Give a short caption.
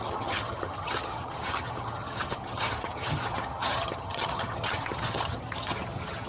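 Footsteps on dry dirt ground: a run of irregular short crunching steps.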